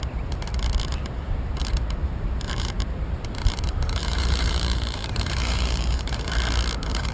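Wind rumbling on a drone-mounted camera's microphone, with scraping and clicking from the drone being held and moved by hand. The motors are not running.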